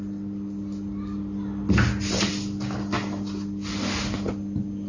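A glue stick and card being handled on a glass table: a sharp knock about two seconds in, then several short scraping and rustling strokes, over a steady low hum.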